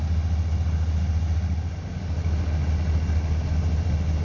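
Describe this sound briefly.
Combine harvester running, a steady deep engine drone.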